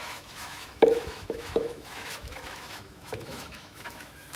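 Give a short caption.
A handheld scrub brush rubbing through a goat's wet, soapy coat in faint scratchy strokes, with a few light knocks.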